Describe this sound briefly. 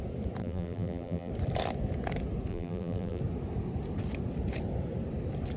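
Steady low rumbling outdoor noise with a few scattered clicks and knocks.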